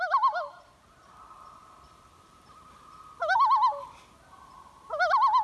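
A bird-like warbling call, repeated three times in short phrases of under a second, each a rapid wavering of pitch over a very faint steady tone.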